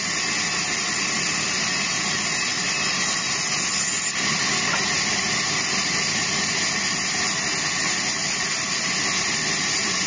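Large sawmill band saw running steadily, its blade ripping timber planks fed across the table. It makes a loud, even, hissing machine noise without letup.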